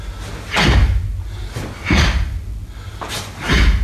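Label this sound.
karate gi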